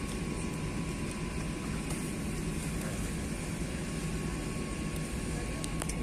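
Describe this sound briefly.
Boeing 737-800 cabin noise while taxiing: the CFM56-7B jet engines running steadily, heard as a constant rumble with a low hum and a thin high whine over it.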